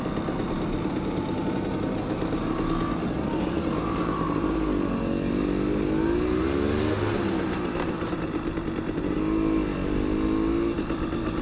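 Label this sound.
moped engine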